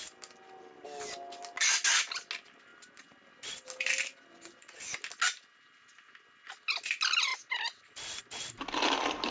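A cordless drill whirring briefly at the start, then a run of sharp clicks, knocks and rattles as screws and tools are handled.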